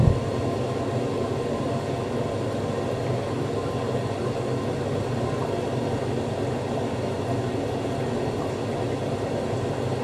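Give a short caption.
Beko WDC7523002W washer-dryer finishing an interim spin: the drum spins with a loud steady running noise.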